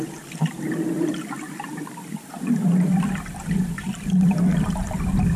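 Underwater noise of water rushing and sloshing around a camera on a freediver finning up toward the surface, with a low hum that grows louder about halfway through.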